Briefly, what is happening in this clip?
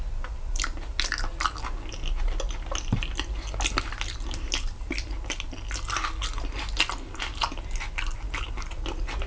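Close-miked chewing and biting: a person eating balbacua, stewed pork feet, with irregular wet smacks, clicks and some crunching over a steady low hum.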